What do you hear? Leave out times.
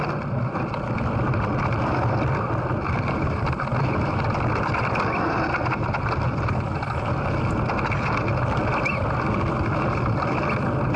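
Wind rushing over a handlebar-mounted camera's microphone and the Calibre Bossnut mountain bike rattling over a rough dirt trail at speed. The noise is loud and continuous.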